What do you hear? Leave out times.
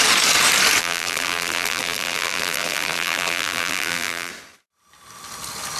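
Battery-powered Lego trains running on plastic track: motor whirring and wheels rattling along the rails, swelling as the train comes close.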